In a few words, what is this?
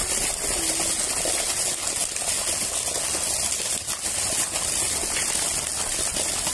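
water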